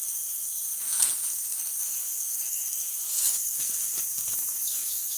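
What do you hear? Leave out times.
Steady high-pitched insect chorus.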